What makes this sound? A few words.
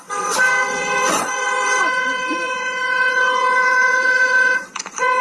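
car horn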